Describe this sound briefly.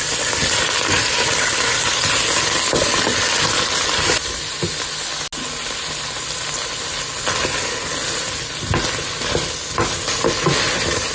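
Steady sizzling hiss of shrimp shells and chopped vegetables cooking in a stainless steel pot.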